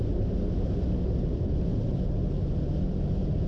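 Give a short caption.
Car cruising at expressway speed, heard from inside the cabin: a steady low rumble of road and engine noise.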